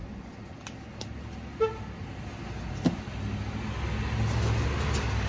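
A car passing by, its engine and tyre noise swelling steadily louder through the second half, with a few faint clicks.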